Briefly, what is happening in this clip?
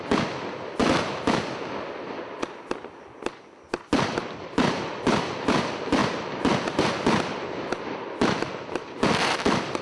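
A 72-shot consumer fireworks cake with 25 mm tubes firing a continuous barrage.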